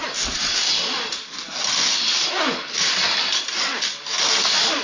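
Steel drain-cleaning spiral being dragged over a concrete floor and wound into its coil, scraping and rattling with many small metallic clicks.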